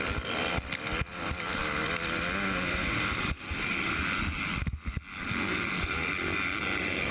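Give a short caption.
Motocross bike's engine racing under the rider, heard close up from the helmet: the pitch climbs and falls with the throttle, and the sound drops out briefly many times as the throttle is chopped.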